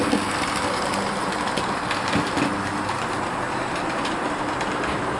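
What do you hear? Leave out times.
Hornby S15 OO gauge model steam locomotive running along the layout track: a steady motor hum with light wheel clicks over the rail joints.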